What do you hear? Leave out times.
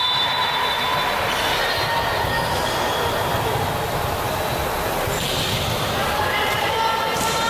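Indoor volleyball play echoing in a sports hall.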